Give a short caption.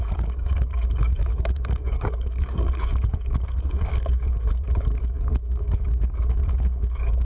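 Mountain bike ridden fast down a rocky dirt trail with an action camera mounted on it: heavy wind rumble on the microphone under a constant rattle and many sharp clicks and knocks as the bike and camera mount jolt over rocks and ruts.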